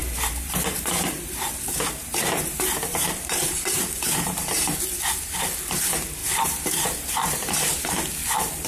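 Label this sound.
stirring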